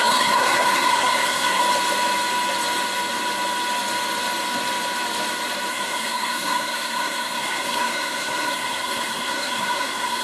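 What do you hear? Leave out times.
Metal-cutting bandsaw running and sawing through a metal bar, a steady whine from the blade and motor.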